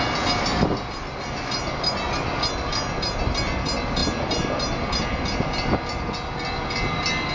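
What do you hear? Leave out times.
Metra commuter train's bilevel passenger coaches rolling past close by, their wheels rumbling and clattering on the rails.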